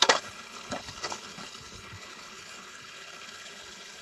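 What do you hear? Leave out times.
Steady rushing of river water.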